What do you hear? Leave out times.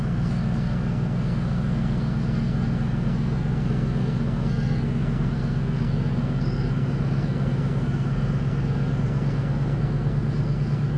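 A four-wheel drive's engine running steadily under load as it pulls against a tow strap, the pull slowly building.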